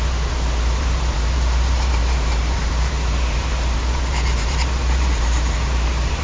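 Graphite pencil drawing on sketchbook paper: faint scratchy strokes, a short run about one and a half seconds in and a clearer one around four seconds in, over a steady low hum.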